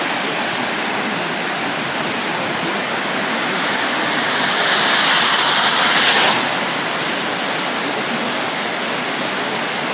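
Muddy floodwater rushing down a flooded wadi in a steady roar, swelling louder for about two seconds midway.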